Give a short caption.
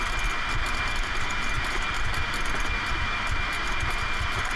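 Computer keyboard keystrokes and mouse clicks, scattered and light, over a steady hiss with a faint high whine.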